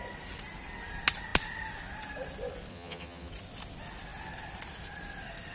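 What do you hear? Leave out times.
Dry twigs snapped by hand: a handful of sharp cracks.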